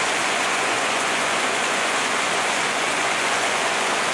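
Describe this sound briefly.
Steady heavy rain falling on broad leaves and waterlogged grass, an even hiss with no break.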